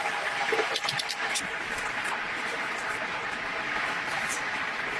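Hot oil sizzling steadily in a deep fryer as battered fried chicken drains on a wire rack above it. About a second in comes a quick run of five or six sharp clicks, metal tongs clacking against the rack.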